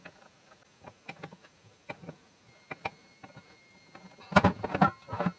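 Small metal clicks and clinks of pump parts and tools being handled on a workbench. About four and a half seconds in comes a louder run of knocks and rattles as an adjustable spanner works on a fitting of the rebuilt pump body.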